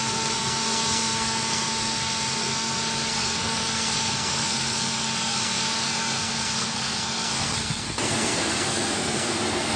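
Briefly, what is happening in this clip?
Claas Lexion combine harvester running under load while harvesting grain: a steady drone of engine and threshing machinery with a few held tones.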